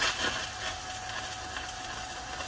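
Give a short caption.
A few sharp clicks.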